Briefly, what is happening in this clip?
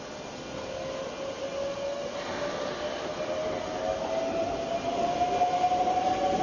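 Keisei 3700 series electric train pulling away and picking up speed.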